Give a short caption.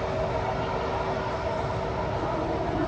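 Interior of a Kawasaki Heavy Industries & CRRC Sifang CT251 metro train running between stations: a steady rumble with a constant hum in several tones.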